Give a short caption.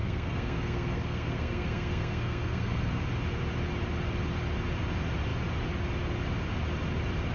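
Steady drone of a Piper Arrow's piston engine and propeller with airflow noise, heard inside the cabin in level cruise flight; a low hum with a faint steady tone above it, unchanging throughout.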